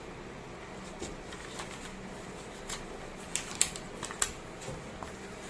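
Paper instruction sheets and adhesive tape being handled: faint rustling, with a quick cluster of sharp crackles a little past the middle as the tape is pressed onto the paper.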